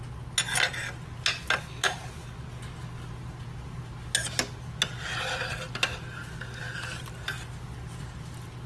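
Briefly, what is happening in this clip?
A spoon stirring a thick bean, tomato and noodle mixture in a slow cooker's crock: wet scraping and sloshing.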